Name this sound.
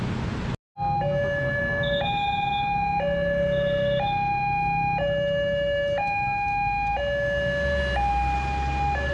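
crossing alarm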